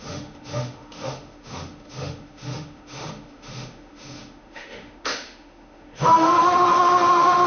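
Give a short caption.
Small metal lathe cutting a cast aluminium part: a loud, steady, hissing cut.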